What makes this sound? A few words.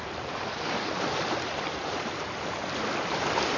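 water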